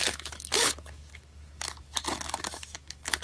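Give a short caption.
Foil trading-card pack being torn open, the wrapper crinkling in short scratchy bursts.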